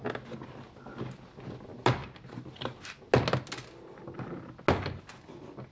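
Plastic retaining clips of a 2017 Mitsubishi Outlander's front door trim panel snapping loose as the panel is pried off by hand: four sharp snaps, about a second or more apart, with small clicks and rattles of the panel between them.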